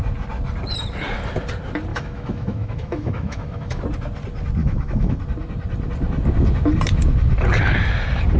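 A dog panting close by, louder in the second half, over a steady low rumble.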